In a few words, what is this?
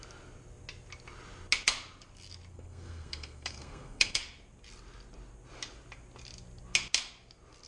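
ratchet wrench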